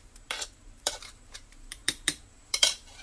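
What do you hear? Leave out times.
Steel kitchen utensils clinking and scraping: a spoon knocking against a steel mixer jar and pot while thick date-jaggery chutney is scraped out. The taps come irregularly.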